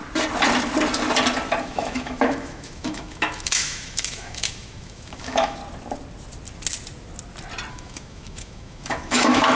Snapping dry twigs in a metal bucket, inside the chapel at Churchill College, Cambridge UK. Sounds recorded for Menagerie Theatre's 2002-2003 production of Naomi Wallace's "The Retreating World".